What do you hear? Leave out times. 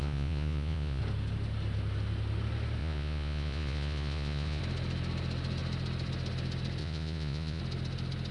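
John Deere tractor engine running steadily while the tractor spreads fertilizer.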